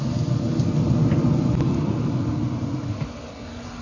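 Pit Boss pellet smoker running hot, a steady low rumble from its fan and fire, which drops away a little after three seconds in.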